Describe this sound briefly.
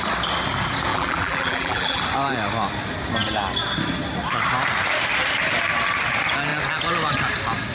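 Indoor basketball game sounds in a reverberant gym: players and spectators talking and calling out, with a basketball bouncing on the hardwood court.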